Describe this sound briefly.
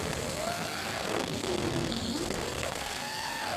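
Brushless motors and propellers of a 5-inch FPV racing quadcopter whining in flight, the pitch rising and falling constantly with throttle, over a steady hiss.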